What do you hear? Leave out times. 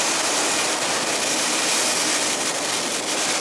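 Eidan 7000-series subway train rolling into the platform at low speed: steady wheel and rail noise with a motor whine whose pitch glides downward as the train slows.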